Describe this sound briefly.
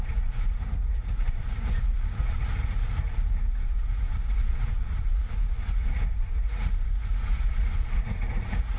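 Toyota's 22R four-cylinder engine running steadily under way, with tyre and road noise, as the truck drives fast along a dirt track. Heard from a camera mounted on the outside of the body by the front wheel.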